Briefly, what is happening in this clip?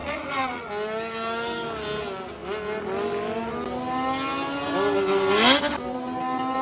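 Several motorcycle engines revving at once, their pitches rising and falling over one another.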